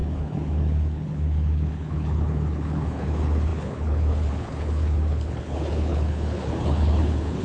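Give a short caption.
Sea surf washing against rocks, with wind buffeting the microphone in a low, gusting rumble.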